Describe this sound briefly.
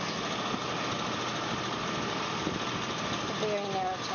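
A sailboat's inboard engine running steadily under wind and water noise.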